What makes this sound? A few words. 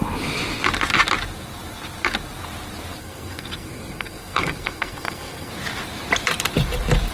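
paintbrush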